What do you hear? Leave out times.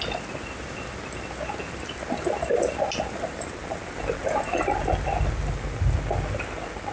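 Heavy rain falling.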